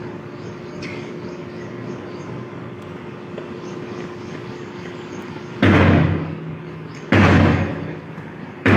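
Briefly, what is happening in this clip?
Ceremonial rifle salute.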